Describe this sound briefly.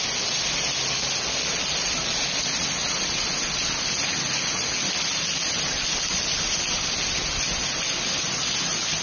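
Steady rain falling on wet pavement, an even hiss that neither builds nor fades.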